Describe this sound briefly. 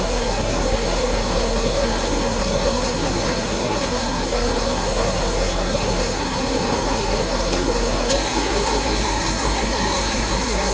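The drive motors of a six-foot radio-controlled model ship whine steadily, picked up on board, over a low rumble of wind on the microphone.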